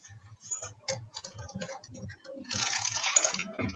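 Computer keyboard typing: irregular keystroke clicks, with a brief breathy hiss lasting about a second, roughly three seconds in.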